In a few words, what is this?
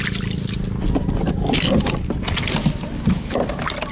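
fish basket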